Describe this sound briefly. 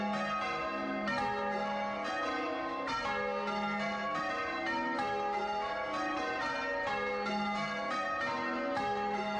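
A ring of six church bells, with a 9 cwt tenor in A♭, rung full circle in change ringing and heard loud and close inside the bell chamber.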